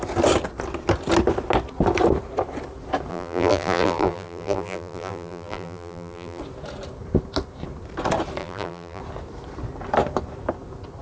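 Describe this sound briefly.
Irregular clicks, taps and rustles of a scarifier's fabric grass-collector bag and its plastic frame being handled and clipped together.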